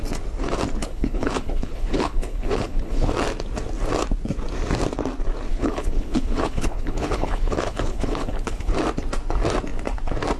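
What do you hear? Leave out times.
Close-miked biting and chewing of frozen shaved ice.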